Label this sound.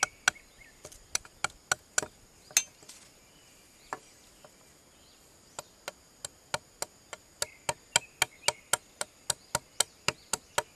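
chopping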